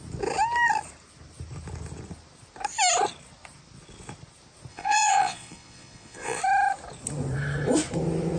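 Snow Lynx Bengal kitten giving four short meows about two seconds apart, each rising and falling in pitch, then settling into a steady low purr near the end.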